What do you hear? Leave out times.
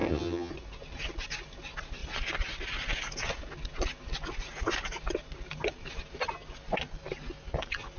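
Close-miked eating of a soft pastry: wet chewing, lip smacks and sticky mouth clicks.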